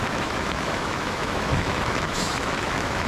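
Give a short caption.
Steady rain falling on a boat's canopy and the sea around it, with a couple of dull low thumps.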